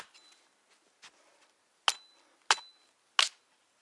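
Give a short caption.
Wooden stakes being hammered into the ground.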